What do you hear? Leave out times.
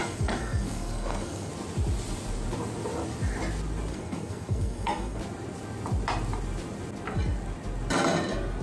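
Food sizzling as it is lightly sautéed in a pan.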